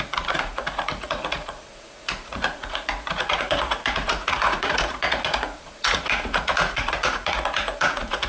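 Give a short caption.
Typing on a computer keyboard: quick runs of key clicks, broken by three short pauses.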